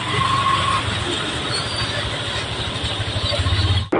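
Motor vehicle engine running with a low, steady hum over outdoor noise, growing louder toward the end.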